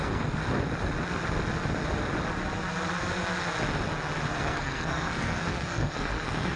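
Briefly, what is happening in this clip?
Hexacopter's electric motors and propellers whining, heard from the onboard camera, with wind buffeting the microphone.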